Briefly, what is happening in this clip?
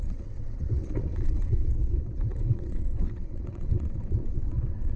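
A continuous low, buffeting rumble with a few faint ticks and clicks over it.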